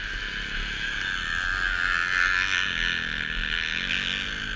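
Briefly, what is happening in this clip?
Dirt-bike engine running ahead at speed, its pitch rising and falling as the rider works the throttle to tow a skier over snow, under a steady hiss of wind and skis on the snow.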